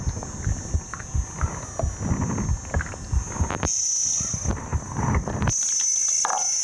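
Shrimp curry cooking hard in a wok: a steady high sizzle with low, irregular bubbling, the bubbling stopping abruptly about five and a half seconds in.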